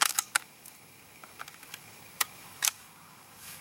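Clicks of a Crosman 760 Pumpmaster multi-pump air rifle being worked at its receiver: a quick run of clicks at the start, a few faint ticks, then two sharp clicks about half a second apart past the halfway point.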